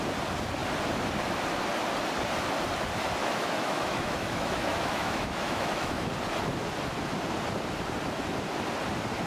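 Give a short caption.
Flash-flood water, muddy and thick with debris, rushing down a creek channel in a loud, steady torrent.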